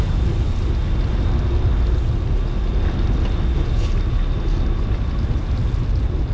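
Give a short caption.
Steady low rumble of wind on a helmet-mounted camera microphone while cycling, mixed with passing road traffic.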